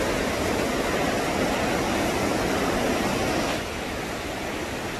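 Steady rush of fast-flowing water from a waterfall and creek, dropping a little in level about three seconds in.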